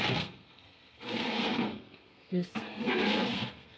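Metal baking tray scraping along the oven rack as it is slid out of a gas oven, in three or four separate pulls.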